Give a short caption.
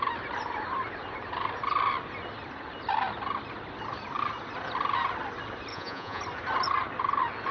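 Fowl calling over and over.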